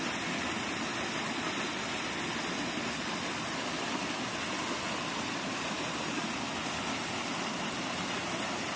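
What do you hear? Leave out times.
Whitewater rushing and splashing over a rocky stream cascade: a steady, unbroken rush of falling water.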